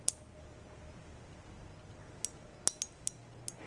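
Silica gel beads in water on a steel spoon popping: sharp, irregular clicks, one soon after the start and then five in quick succession over the last second and a half, as the beads crack on soaking up water.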